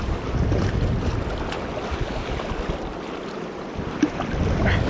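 Choppy river water splashing and rushing against an inflatable stand-up paddleboard as it is paddled through rough current, with a few small paddle splashes. Wind rumbles on the microphone, easing for a moment past the middle.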